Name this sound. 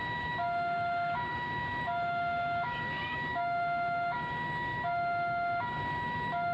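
level crossing alarm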